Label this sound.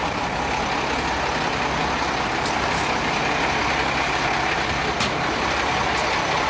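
truck engine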